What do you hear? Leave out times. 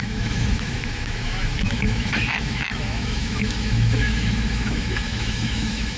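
Boat engines and wind-blown sea give a steady low rumble on the action camera's microphone.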